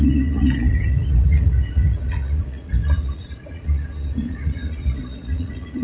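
Low, uneven road rumble of a moving vehicle heard from inside the cabin, with a few light clicks and rattles.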